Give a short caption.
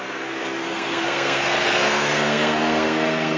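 Motor vehicles passing close by on the road.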